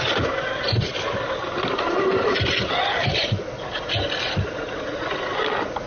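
Traxxas TRX-4 Defender RC crawler, with a Hobbywing Fusion brushless motor on 3S, crawling over rocks: a faint steady drivetrain noise with irregular knocks and scrapes as the tires and chassis bump across the stone.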